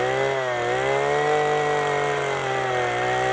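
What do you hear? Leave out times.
Oshima 2P earth auger's 49.9 cc single-cylinder two-stroke engine idling.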